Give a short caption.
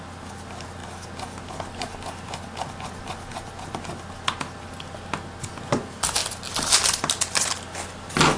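Scattered clicks, knocks and rattles of hands handling a plastic switch box, loose wires and a screwdriver on a wooden desk, over a steady low hum.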